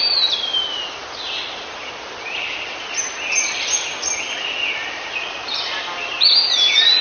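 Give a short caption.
Birds calling and chirping over steady outdoor background noise.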